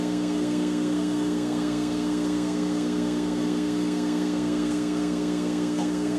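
A steady hum with a light hiss at an even level, with two faint ticks about four and a half and five and a half seconds in.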